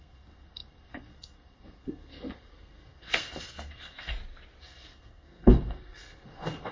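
Scattered clicks, knocks and rustles of things being handled, with one loud low thump about five and a half seconds in and a couple more knocks after it.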